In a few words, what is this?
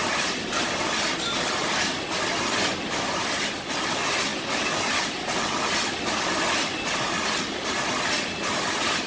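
packaging machine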